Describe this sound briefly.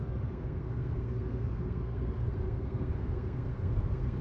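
Road and tyre noise of a car driving at steady speed, heard as an unbroken low rumble with a faint steady hum above it.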